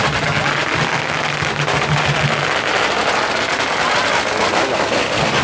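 Dense crowd hubbub mixed with a continuous crackle of firecrackers going off, over a low steady hum that drops out about halfway and returns near the end.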